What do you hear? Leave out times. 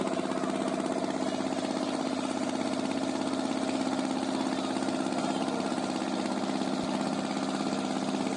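A boat's engine running steadily with a fast, even pulse, heard close up from on board.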